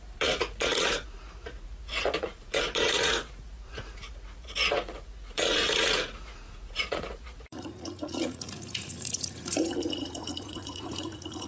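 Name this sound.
metal bowl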